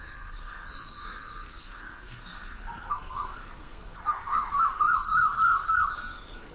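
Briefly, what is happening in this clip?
Crickets chirping in a steady pulsing rhythm.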